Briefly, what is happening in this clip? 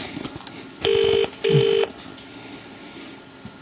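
British telephone ringing tone of an unanswered outgoing call.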